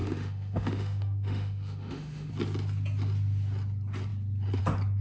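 Someone chewing a crunchy sandwich cookie, with faint crunches and a couple of short clicks, over a steady low electrical hum that is the loudest sound.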